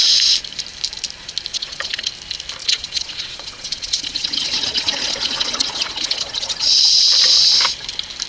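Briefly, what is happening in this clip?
Scuba diver breathing through a regulator underwater.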